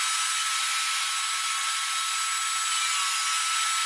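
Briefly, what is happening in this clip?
Small benchtop table saw cutting a wooden board fed through the blade by hand, a loud steady whine.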